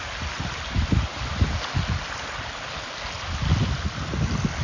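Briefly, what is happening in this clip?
Gusty wind buffeting the microphone, swelling and dipping, over choppy waves washing in.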